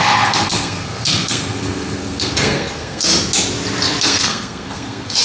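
Clicks and knocks of hands working an espresso machine, then near the end its steam wand is opened and blows a sudden steady hiss.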